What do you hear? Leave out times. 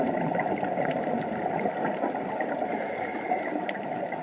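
Muffled underwater noise heard through a camera's waterproof housing.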